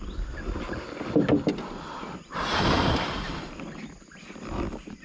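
A couple of sharp knocks, then water splashing for about a second as a wire cage trap is pulled from the river beside the boat.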